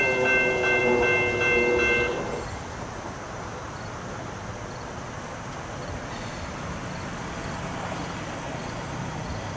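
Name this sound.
train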